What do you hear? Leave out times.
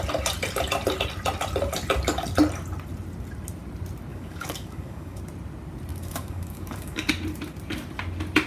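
Tap water poured from a 2-litre plastic bottle into the open water tank of an ultrasonic humidifier, splashing steadily.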